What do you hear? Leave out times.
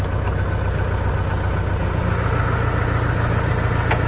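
Engine running steadily just after a cold start.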